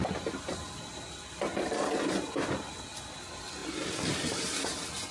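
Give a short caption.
Water splashing and running, with scattered knocks and clatter like pots or utensils being handled.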